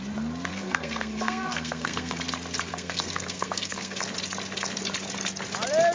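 A motor running steadily, its pitch rising and falling once about half a second in, under a dense patter of small sharp clicks and a few short shouts from the crowd at a ski-mountaineering race start.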